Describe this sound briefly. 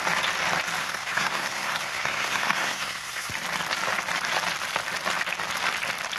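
Boiled noodles coated in arrowroot deep-frying in hot oil over a high flame: a dense, steady sizzle with fine crackling.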